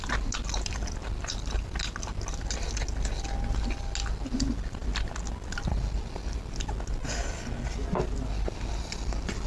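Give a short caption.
Close-up mouth sounds of a person chewing and biting curried pork leg.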